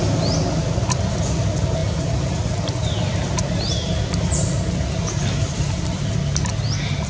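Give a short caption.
Outdoor ambience.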